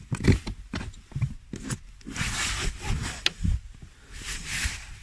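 Handling noise around a car's plastic cabin-filter housing: a few light clicks and knocks and short rustles.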